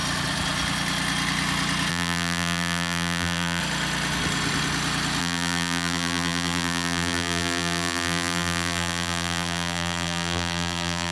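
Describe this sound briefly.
Bolens Iseki H1502 compact tractor's diesel engine idling steadily.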